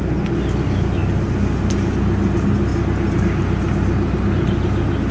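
A vehicle engine idling steadily, a low even hum with a few faint ticks over it.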